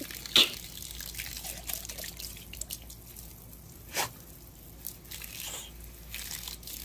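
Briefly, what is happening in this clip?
Water running from an open garden hose end and splashing onto a toddler's skin and the ground, a steady trickling. Two brief sharp sounds cut through it.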